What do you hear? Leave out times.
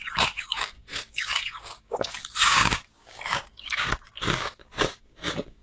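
Close-miked crunching of a hard frozen chunk being bitten and chewed, with rapid crackly crunches all through and a few sharper bites standing out.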